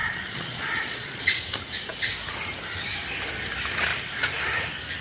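Outdoor ambience: insects chirping in short trills that repeat at even spacing, with bird calls mixed in.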